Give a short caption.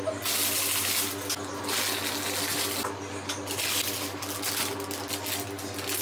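Rustling of plastic and foil takeaway food packets being handled, in repeated short bursts, over a steady low hum.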